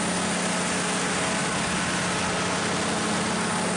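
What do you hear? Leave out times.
Cummins NTA-855-G3 turbocharged inline-six diesel engine of a 350 kW standby generator set running steadily at its governed speed, a constant deep hum over a broad hiss.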